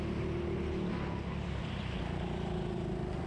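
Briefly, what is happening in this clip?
Go-kart engine heard from on board, running hard with its pitch rising and falling as the kart brakes and accelerates through the corners.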